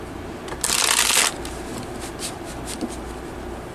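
A deck of tarot cards riffle-shuffled by hand: a single quick burst of cards flicking together about a second in, lasting half a second, followed by a few light taps as the deck is squared.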